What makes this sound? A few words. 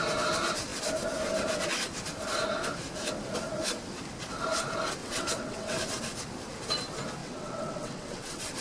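cloth rubbing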